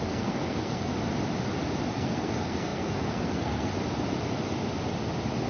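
Steady rushing noise of a swollen, silt-laden river running fast over rapids and boulders.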